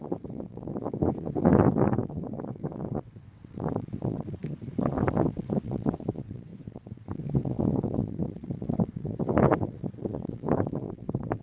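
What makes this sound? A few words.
wind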